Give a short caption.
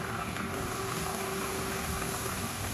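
Automatic car wash tunnel machinery running.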